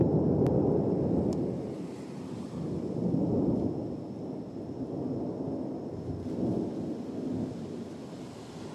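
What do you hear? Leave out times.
Thunder from close lightning strikes.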